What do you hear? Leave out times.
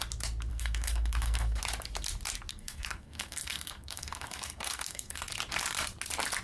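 Crinkling of a small clear plastic bag with a paper header card as fingers work it open, a dense run of quick irregular crackles.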